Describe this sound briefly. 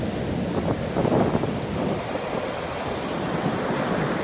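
Atlantic surf breaking and washing up a sandy beach: a steady rush of water that swells and ebbs with each wave.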